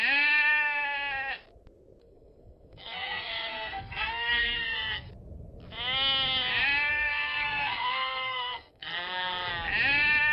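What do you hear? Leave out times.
Long-tailed goral calling.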